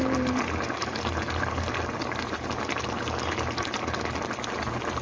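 Thick tomato-sauce vegetable stew simmering in a pan, a steady bubbling with many small irregular pops of bursting bubbles.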